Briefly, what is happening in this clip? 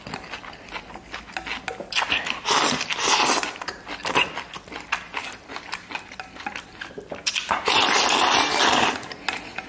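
Close-up eating sounds.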